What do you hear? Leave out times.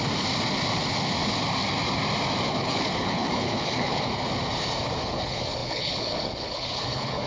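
Jet engines of a Boeing 767 freighter running loud on the runway.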